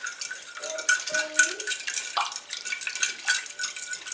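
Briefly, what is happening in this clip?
Fork beating eggs in a ceramic baking dish: fast, continuous clicking and scraping of the fork against the dish.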